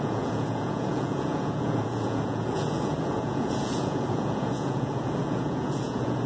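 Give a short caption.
Steady, even rushing noise with no clear tone.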